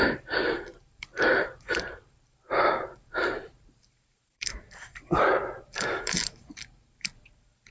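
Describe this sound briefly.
A man breathing hard from exertion through a set of weighted dumbbell squats.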